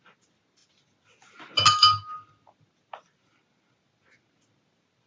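A paintbrush clinks against a glass rinse-water jar about one and a half seconds in, with a short ringing tone, followed by a small tick.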